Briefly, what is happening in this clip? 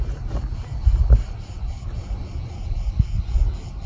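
Crickets chirping in a steady, even pulse from the surrounding grass.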